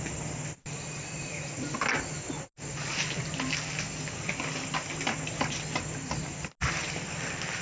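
Wire mesh clicking and scraping against a plastic paint bucket as it is pressed down inside, with one sharper click about two seconds in and a run of small ticks after it. A faint steady high hiss runs underneath, and the sound drops out briefly three times.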